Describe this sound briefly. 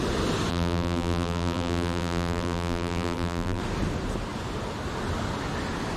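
Rough sea surf breaking and washing over shore rocks, with wind buffeting the microphone.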